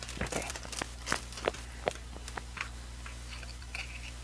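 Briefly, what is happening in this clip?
Cellophane shrink-wrap crinkling and tearing in quick crackles as it is peeled off a CD jewel case.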